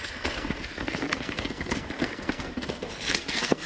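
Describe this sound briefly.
Mountain bike riding down a leaf-covered dirt trail.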